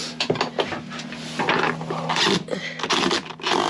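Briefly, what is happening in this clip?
Bolts being tightened with a hand tool to clamp a glued frame: irregular short scraping and clicking strokes.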